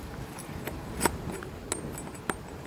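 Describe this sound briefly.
Flat-bladed screwdriver working the top-cover screw on a Tondu 45 chainsaw: a few small, separate clicks of the blade on the screw and cover.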